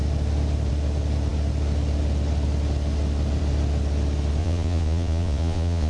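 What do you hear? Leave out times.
Mooney's single piston engine and propeller droning steadily in the cockpit at approach power, with the propeller set full forward and the gear down.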